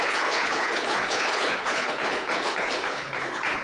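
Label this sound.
audience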